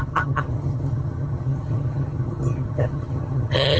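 A few quick, light hand claps from a toddler, about five a second, fading out within the first half second. Then only a steady low room hum, with a brief faint breathy sound near the end.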